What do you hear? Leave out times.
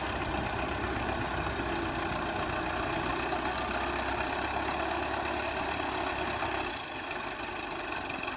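Engine of a small rubber-tracked rice carrier, heavily loaded with sacks, running steadily as it crawls through mud.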